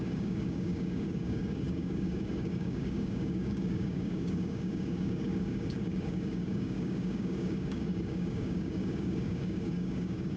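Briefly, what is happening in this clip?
Steady low rumble inside the cabin of a Boeing 737-800 taxiing, its CFM56 engines at idle, with a constant low hum underneath.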